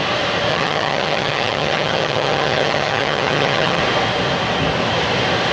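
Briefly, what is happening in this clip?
Boeing 777's twin GE90 turbofan engines running at low taxi thrust as it taxis closely past: a steady jet rumble with a whine, growing slightly louder as it approaches.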